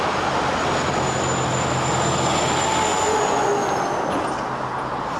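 Semi truck pulling a trailer along a highway: steady diesel engine hum under loud tyre and road noise, easing off near the end before cutting off suddenly.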